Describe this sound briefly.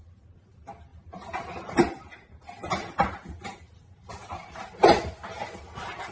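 Cardboard shipping box being handled and opened by hand: irregular knocks, scrapes and rustles of the box and its flaps.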